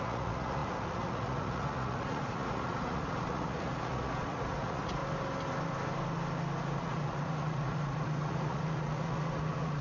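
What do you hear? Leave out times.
Detroit Diesel 6-71 two-stroke inline-six diesel of a Seagrave fire engine, heard from inside the cab, pulling steadily down the road.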